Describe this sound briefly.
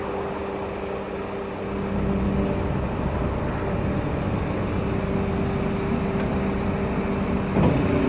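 Isuzu Forward refuse truck's hydraulic trade bin lift cycling up and back down, driven by the truck's running diesel engine.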